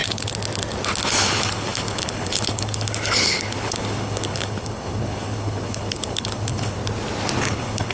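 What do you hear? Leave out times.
Dry crackling and rustling of birch bark and thin wood shavings being handled as a small tinder fire catches.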